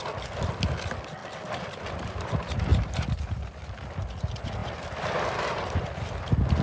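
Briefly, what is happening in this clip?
A knife scraping singed hair and charred skin off a goat's head in repeated rough strokes.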